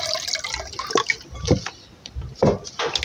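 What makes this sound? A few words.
water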